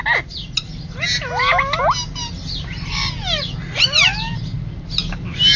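Caged parakeets chirping and whistling: rapid calls that glide up and down in pitch, several overlapping at once, with a few sharp clicks among them.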